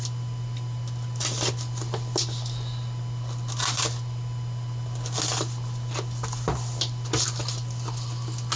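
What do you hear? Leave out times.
A 2023 Leaf Ultimate Hockey box being unwrapped and opened by hand: scattered crinkles, clicks and scrapes from the shrink-wrap, the cardboard box and a clear plastic card case. A steady low hum runs underneath.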